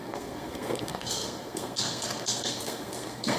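Palette knife and roller working black printing ink on an inking slab: a few light taps, one sharp click about a second in, then a run of short, hissy scraping strokes.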